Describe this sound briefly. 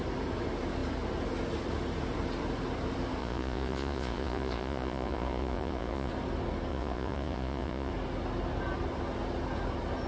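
Steady running noise inside a Class 150 Sprinter diesel multiple unit: a constant low drone from its Cummins diesel engine mixed with a rumble, holding an even pitch and level throughout.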